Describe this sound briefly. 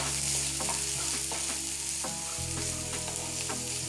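Chopped onion sizzling in hot oil in a kadai, stirred with a spatula that clicks and scrapes against the pan.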